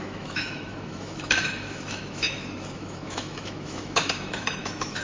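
Metal spoons and forks clinking against ceramic plates and bowls as several people eat: scattered light clinks, a little more frequent after about four seconds.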